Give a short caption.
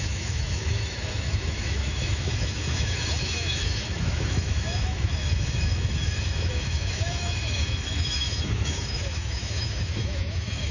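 A train rolling past on a sharp curve: a steady low rumble from the wheels and cars, with high, thin wheel squeal from the flanges grinding against the rail on the curve.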